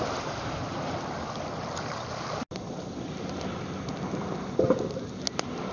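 Small sea waves washing and lapping on the shore. After an abrupt cut about halfway through, a quieter campfire crackles, with a few sharp pops near the end.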